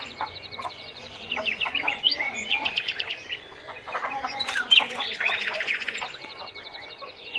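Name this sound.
chickens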